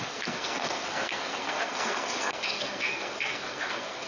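Horses' hooves beating on the sand footing of a riding arena, an irregular run of hoofbeats.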